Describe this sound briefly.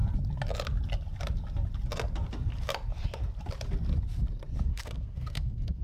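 A dog crunching and chewing frozen raw food from a stainless-steel bowl, with many sharp clicks and crackles as teeth and food knock against the metal.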